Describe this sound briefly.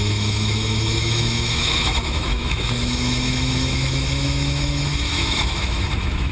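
Nissan GT-R's twin-turbo V6, a tuned AAM-800+ build on its low boost setting, pulling hard at track speed.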